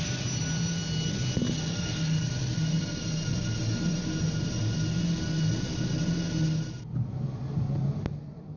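A jet of spray hissing steadily with a faint whistle for about seven seconds, then cutting off suddenly, as the injector bore in the cylinder head is cleaned out. A low steady hum runs underneath throughout.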